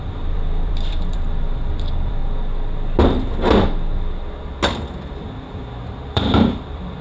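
Metal automatic-transmission parts (drum, hub) knocking and clinking as they are handled: about five sharp, short clanks from about two and a half seconds in, the last two close together.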